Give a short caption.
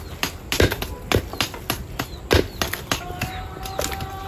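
Pig carcass being chopped up with a heavy blade.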